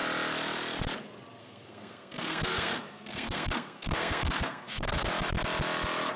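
Pneumatic air hammer driving a round-ended chasing tool into bronze sheet, hammering rapidly in repoussé work. It runs steadily, stops a little under one and a half seconds in, then fires in four short bursts of about a second each before stopping near the end.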